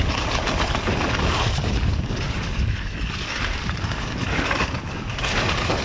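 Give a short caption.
Wind buffeting a GoPro Hero 7 Black's microphone on a fast mountain-bike descent, over the tyres rolling on dirt, gravel and rock and the bike rattling and knocking over bumps.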